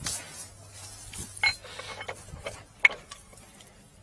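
Metal parts or tools being handled: a few sharp metallic clinks and knocks, two of them ringing briefly, with light scraping between.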